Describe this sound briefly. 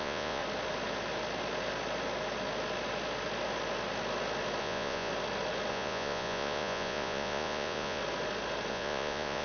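Large homemade band sawmill running, a loud, even mechanical noise.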